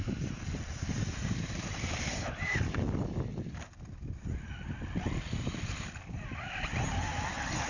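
Kyosho Inferno RC buggy with a TP-Power 4050 2200kv brushless motor on 6S LiPo, driving on sand with paddle tires: the motor's whine rises and falls over a steady low rumble. The sound breaks off and changes abruptly a few times.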